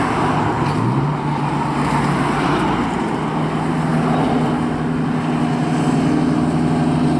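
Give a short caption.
KiwiRail EM80 track evaluation car sounding its horn.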